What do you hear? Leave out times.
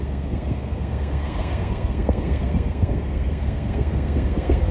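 Wind buffeting the microphone: a steady low rumble with a hiss over it.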